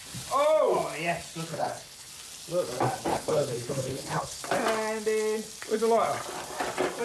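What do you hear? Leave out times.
Beef burger patty sizzling in a griddle pan on a gas hob.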